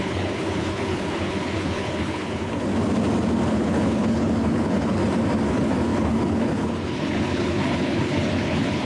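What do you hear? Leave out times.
Claas Lexion 750 Terra-Trac combine harvesting corn, heard from inside its cab: a steady, dense machine din with a thin steady whine.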